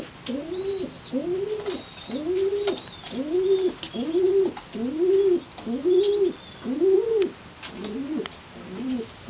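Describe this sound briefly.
Domestic pigeons cooing.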